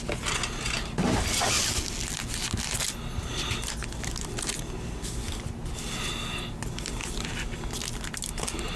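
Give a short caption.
Foil trading-card packs crinkling and rustling as they are lifted out of the box and stacked by hand, with irregular crackles, and a pack wrapper being torn open.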